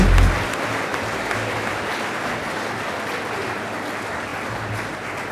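Audience applauding, with the sound easing off slightly toward the end.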